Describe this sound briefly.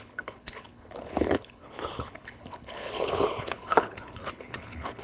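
Several people eating at a table: chewing and crunching, with frequent small clicks of chopsticks and spoons against ceramic bowls and plates.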